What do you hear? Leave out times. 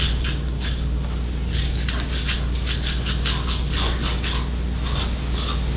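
Three toothbrushes scrubbed against teeth in a performed trio, a dense run of rapid scratchy bristle strokes. The brushing is pitched, shaped by each player's mouth into high, medium and low tones.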